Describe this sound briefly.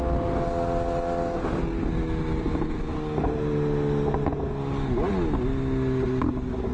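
BMW S1000RR inline-four engine running at highway speed with wind rushing over the bike.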